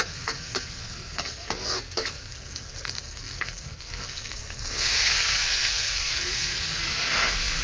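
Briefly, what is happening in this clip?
Garlic and onion frying in oil in a metal wok, with sharp clicks and scrapes of stirring against the pan.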